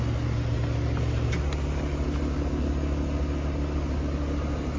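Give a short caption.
Heat pump outdoor units, a 1990 Carrier TECH 2000 and a 2019 Bryant Legacy Line, running through a defrost cycle: a steady compressor hum with low steady tones.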